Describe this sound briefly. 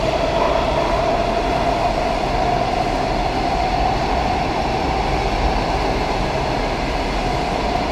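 Washington Metro 7000-series railcar running at speed through a tunnel, heard from inside the car.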